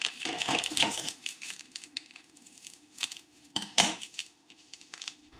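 A stick sachet of Nescafé freeze-dried instant coffee crinkling and rustling as it is handled and opened. Dense crackling in the first second or so is followed by scattered crinkles and a few sharp clicks.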